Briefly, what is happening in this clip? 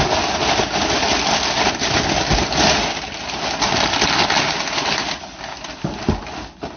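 A cardboard shipping box being opened by hand: flaps bending, cardboard rustling and scraping in irregular bursts, with a few sharp knocks and clicks.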